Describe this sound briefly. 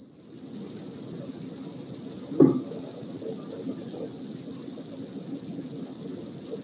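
Steady background noise coming over a video-call line.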